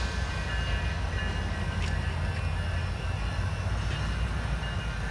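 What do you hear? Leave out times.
Freight train in a rail yard.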